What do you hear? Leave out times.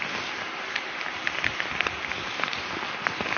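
Cloth garment handled and rubbed right against the phone's microphone: continuous rustling with many small scattered clicks and a few soft low bumps.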